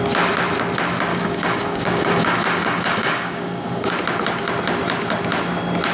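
A raw parsnip being peeled: quick short scraping strokes, about four or five a second, with a pause of about a second a little past halfway. A faint steady hum runs underneath.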